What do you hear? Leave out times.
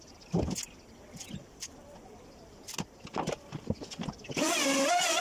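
Scattered light taps and knocks.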